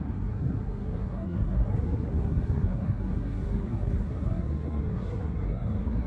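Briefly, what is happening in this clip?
Wind buffeting the microphone as a steady low rumble.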